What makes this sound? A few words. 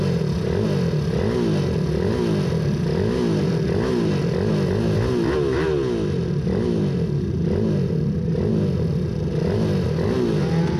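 minibike engine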